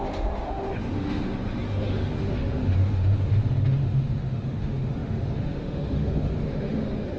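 A loud, steady low rumble that swells for a second or so about two and a half seconds in.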